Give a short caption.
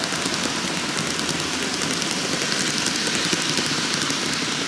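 N-gauge model train, a 12-car Micro Ace Keikyu 2100-series formation, running on TOMIX canted track: a steady whir and hiss of wheels and motor with quick clicks over the rail joints, growing louder as it approaches.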